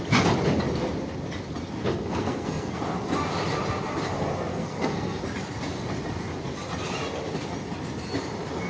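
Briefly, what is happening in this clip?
Bulk tank wagons of a long freight train rolling past on the adjacent track: a steady rumble of steel wheels clattering over rail joints, with occasional sharp clanks.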